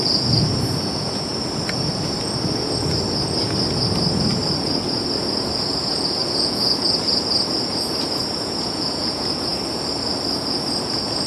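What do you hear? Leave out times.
Night insects, crickets or similar, keeping up a steady high pulsing trill.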